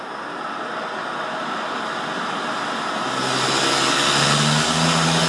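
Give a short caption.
Small PMMA (acrylic) and gaseous-oxygen hybrid rocket engine firing on 12 liters per minute of oxygen.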